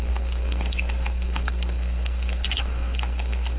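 Light, irregular clicks and taps of metal as a brass pocket-watch movement is shifted and repositioned in a metal movement holder, with a slightly louder click about two and a half seconds in, over a steady low hum.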